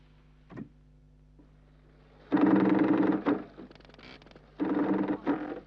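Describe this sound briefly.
A few soft clicks of switchboard keysender buttons being pressed over a faint hiss.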